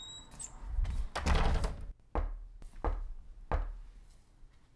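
Heavy knocking on a front door: one loud bang about one and a half seconds in, then three separate knocks at a slow, even pace. A short rising tone sounds at the very start.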